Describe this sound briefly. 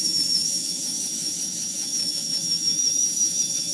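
Remington Balder Pro electric head shaver running against the side of the scalp, shaving off stubble. Its motor gives a steady high-pitched whine that wavers slightly, with a hiss over it and a low hum beneath.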